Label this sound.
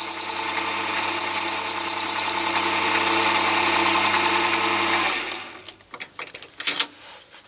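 metal lathe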